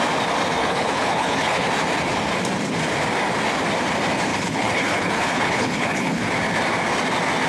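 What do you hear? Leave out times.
Shatabdi Express LHB passenger coaches passing at speed beside the platform: a steady, loud rush of wheel-on-rail noise with the clickety-clack of the wheels over the rail joints.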